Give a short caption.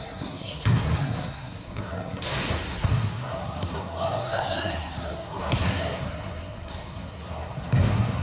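Futsal ball being kicked and bouncing on a court floor: a dozen or so sharp thuds at irregular intervals.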